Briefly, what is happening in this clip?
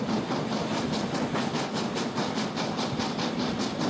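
A steam-hauled train running at speed: the locomotive's exhaust beats in a rapid, even rhythm over the running noise of the carriages, heard from an open carriage window.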